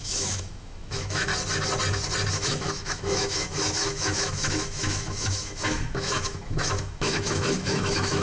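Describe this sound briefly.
Charcoal stick scratching and rubbing across medium-surface sketch paper in quick strokes as a portrait is drawn, with a few brief pauses.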